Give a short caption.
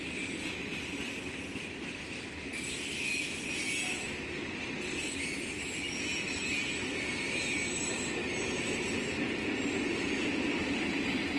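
Freight cars of a long Union Pacific manifest train rolling past at a steady speed.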